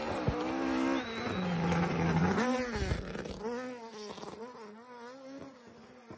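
Rally car engines revving hard, the pitch climbing and dropping with gear changes and lifts off the throttle. A loud pass-by peaks in the first three seconds, then a quieter car keeps revving through the rest.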